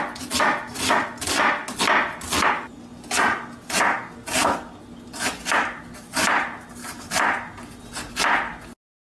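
Chef's knife chopping a red onion on a wooden cutting board: steady knocks of the blade on the board, about two a second, until the sound cuts off suddenly near the end.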